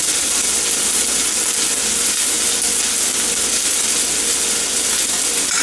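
An eggplant slice pan-frying in oil, sizzling and crackling steadily. A sudden louder burst comes about five and a half seconds in and a smaller one a second later, after which the sizzling is a little quieter.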